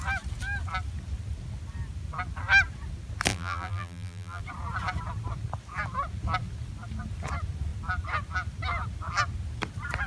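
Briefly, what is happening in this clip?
Canada geese honking, many overlapping calls from an incoming flock, with a couple of sharp clicks.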